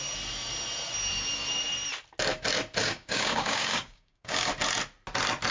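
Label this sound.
drill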